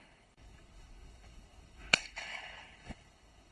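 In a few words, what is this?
shotgun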